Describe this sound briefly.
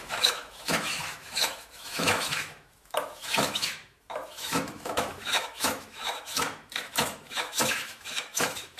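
Small Japanese hand plane (kanna) taking quick, repeated short strokes over hard walnut, each pass a rasping shaving cut.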